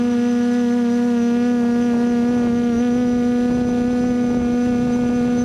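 Quadcopter drone's motors and propellers humming steadily at one even pitch, with a low rush of air beneath.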